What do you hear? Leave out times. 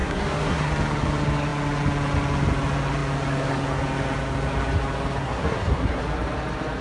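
Small surf breaking and washing up the beach, with wind buffeting the microphone. Under it runs the steady drone of an engine.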